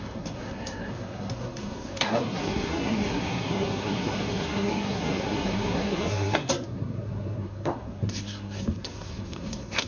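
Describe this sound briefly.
A large batch of sticky pizza dough being pulled by gloved hands from the steel bowl of a spiral dough mixer, with many irregular sharp clicks and crackles as the dough tears and pulls away.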